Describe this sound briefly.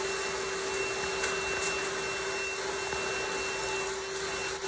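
Pressure washer running steadily with its spray hissing, a constant hum under the noise of the water jet.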